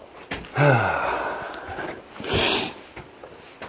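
A man's low voiced sigh, falling in pitch about half a second in and trailing off into breath, then a short hushing burst of breath near three seconds.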